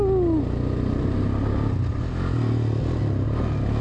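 Honda Recon 250 ATV's single-cylinder engine running steadily at low speed while riding over rocks. Its low drone picks up a little about two and a half seconds in.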